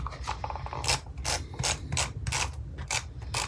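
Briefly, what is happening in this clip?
Adhesive tape runner stroked across the back of a paper strip.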